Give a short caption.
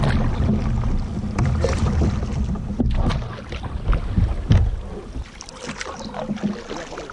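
Kayak paddle dipping and splashing in shallow water.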